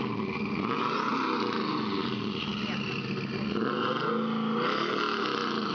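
Turbocharged Nissan Titan's 5.6 L V8 running and being revved several times, its pitch rising and falling, heard at the exhaust tip.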